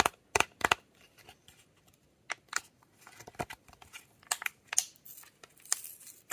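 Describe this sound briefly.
Lip balm packaging being unwrapped by hand: plastic and paper tearing and crinkling, with sharp clicks and snaps.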